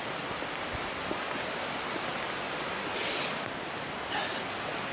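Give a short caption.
Footsteps on a forest floor of twigs and needles: a few sharp snaps and a brief rustle over a steady rushing background noise.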